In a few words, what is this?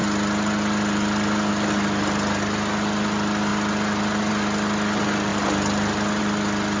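lawn mower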